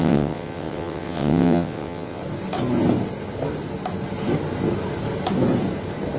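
Large pot of rice boiling over a burner: a steady low rumble that swells about every second and a half, with a few light clicks.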